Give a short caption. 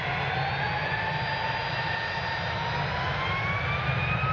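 Jet airliner's turbofan engines spooling up for takeoff.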